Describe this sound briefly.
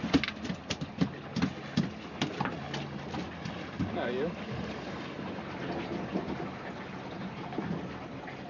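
Steady wind and water noise on an open boat.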